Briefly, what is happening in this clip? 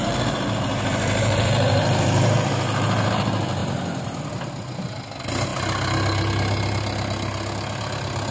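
Mahindra Yuvo tractor's diesel engine running while the tractor works a rear land leveler blade through loose soil. The engine note rises and falls several times as the tractor pushes and backs over the dirt piles.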